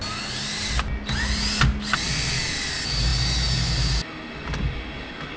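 Cordless drill/driver backing out the screws of a chainsaw's rewind cover, its motor whining up to speed in three runs over about four seconds. A few light clicks follow as the cover comes loose.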